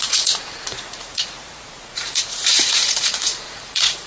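Soft rustling of a small plastic bag and scattered sharp clicks as diamond painting rhinestones and a plastic tray are handled, with a louder rustle about four seconds in.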